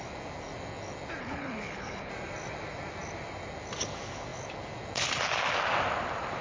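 A single shotgun blast about four and a half seconds in, sharp at the start and echoing away over a second or so: the gunner's shot for the mark the retriever is sent to fetch from the water.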